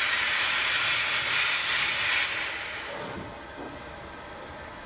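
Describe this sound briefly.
Steam locomotive at the head of the train, heard from a carriage window, working on a curve with its cylinder drain cocks open.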